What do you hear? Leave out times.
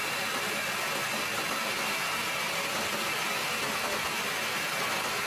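Steady engine and airflow noise of a jet aircraft in flight, an even hiss with no letup.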